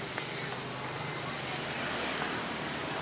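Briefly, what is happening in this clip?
Steady street traffic noise.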